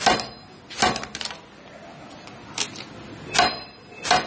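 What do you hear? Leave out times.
Nylon tactical belt clip for a knife sheath snapped shut again and again by hand.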